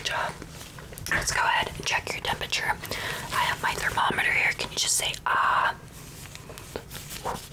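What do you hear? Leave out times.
A woman whispering, soft unvoiced speech that comes in short phrases with pauses, along with a few small clicks and rustles.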